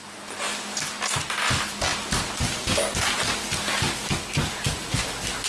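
Footsteps on a hardwood floor, about three steps a second, starting about a second in.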